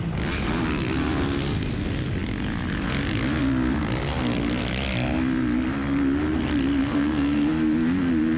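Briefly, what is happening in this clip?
Motocross bike engine revving hard while being ridden on a dirt track. Its pitch rises and falls constantly with the throttle and gear changes.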